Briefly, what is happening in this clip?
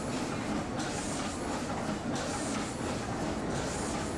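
1919 Worthington two-cylinder, double-acting natural gas pumping engine running steadily.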